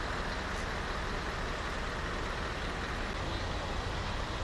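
Steady low rumble of diesel truck engines running, with no single engine standing out.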